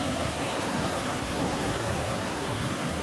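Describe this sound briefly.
A small waterfall and river current rushing into a clear rocky pool: a steady, unbroken rush of water.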